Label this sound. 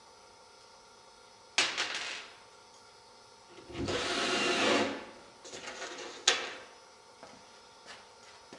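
cordless drill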